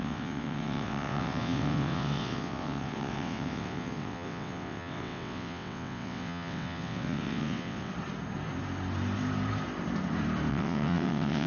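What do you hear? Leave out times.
Suzuki A100's small two-stroke single-cylinder engine running as the motorcycle rides around, its pitch rising again and again as it accelerates through the gears.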